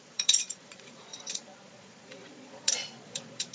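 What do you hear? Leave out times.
Jenga blocks clicking and tapping against each other as a block is nudged and drawn from the tower.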